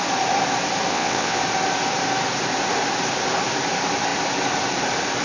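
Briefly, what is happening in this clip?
Cabin noise of a Seattle Link light rail car running at speed.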